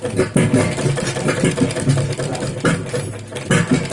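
Domestic sewing machine running steadily, stitching a straight seam through fabric, with two louder knocks about half a second in and near the end.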